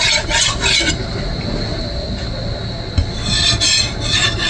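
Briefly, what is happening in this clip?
A Nitro-V steel gyuto edge stroked back and forth with light pressure on a 12000-grit Shapton Kuromaku whetstone.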